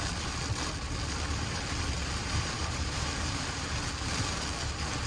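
Heavy rain hitting a moving car's windshield and body, over a steady low rumble of tyres on the wet highway, heard from inside the cabin.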